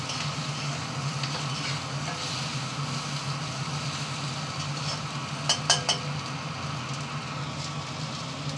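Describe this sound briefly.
Pointed gourd slices frying in mustard oil in a kadhai: a steady sizzle as a spatula stirs them, with a low steady hum underneath.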